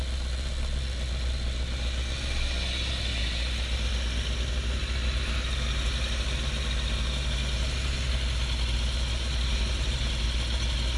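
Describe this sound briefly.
Kawasaki Zephyr 750's air-cooled inline-four engine under way at road speed, mixed with heavy wind rush.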